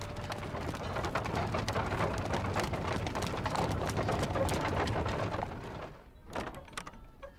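Horse-drawn carriage moving over stone paving: a dense clatter of hooves and wheels over a low rumble. It cuts off about six seconds in, followed by a few faint knocks.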